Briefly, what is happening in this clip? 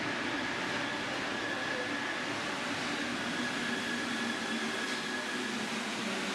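Paris Métro Line 1 train running through the station, heard from the platform as a steady, dense running noise with a faint, steady high whine.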